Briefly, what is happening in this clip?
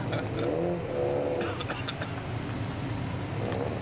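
Cars, mostly Subaru Imprezas and WRXs, pulling out one after another, engines revving and exhaust notes rising and falling as each goes past.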